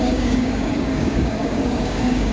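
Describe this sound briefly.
Freight train's cars rolling past close by: a loud, steady rumble of steel wheels on the rails.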